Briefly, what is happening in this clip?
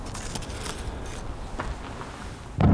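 Blacksmith's forge fire ticking and crackling lightly.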